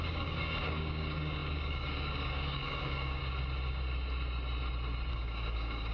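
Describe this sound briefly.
Rally car's engine heard from inside the cockpit, running at low revs with its note dropping in steps as the car slows, over steady tyre and gravel noise from the dirt track.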